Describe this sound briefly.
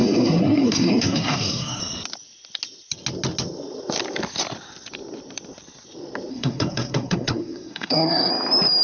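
Single-burner camp stove lit and burning with a steady rush of flame.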